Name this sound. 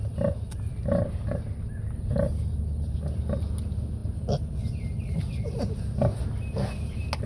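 pig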